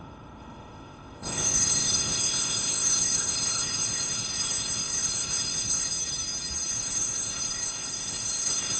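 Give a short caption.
Small altar bells ringing continuously in a bright, high-pitched jangle while the monstrance is raised in benediction.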